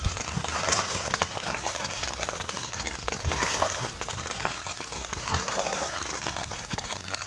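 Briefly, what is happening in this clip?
Steady rain pattering on shallow floodwater and wet grass, with a few sharper splashes or knocks from wading in the water.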